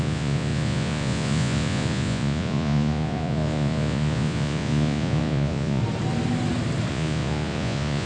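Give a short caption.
Steady wind buffeting the microphone over a broad rush of sea noise.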